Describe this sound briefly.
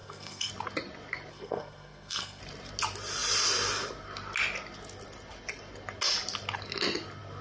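Close-miked sounds of a person eating pounded yam fufu with black soup by hand: wet chewing, lip smacks and squelches, as a string of short sharp clicks.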